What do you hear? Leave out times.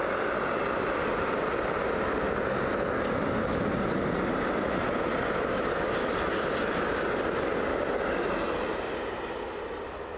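Long electric-hauled freight train of hopper wagons passing on the line.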